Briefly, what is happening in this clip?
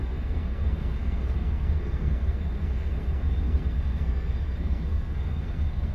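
Steady low hum of running refrigeration machinery, with faint high steady tones above it.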